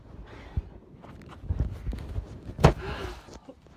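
Handling noise from a phone camera being carried and moved: low thuds and rustling, with one sharp knock about three seconds in.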